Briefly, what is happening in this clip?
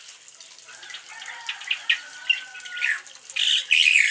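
Caged black drongo singing a rapid run of short chirps and whistles in imitation of the sooty-headed bulbul's call.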